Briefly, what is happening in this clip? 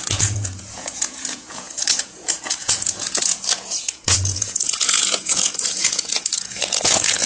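Clear plastic shrink-wrap being torn and peeled off a DVD case.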